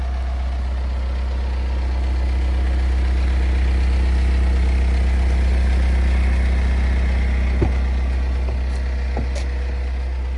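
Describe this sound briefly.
Mitsubishi L200 pickup's diesel engine idling steadily.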